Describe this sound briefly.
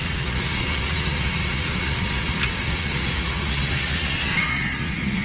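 Refrigeration condensing unit with a Bitzer compressor running: a steady mechanical drone.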